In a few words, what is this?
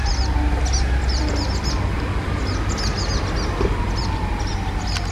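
birds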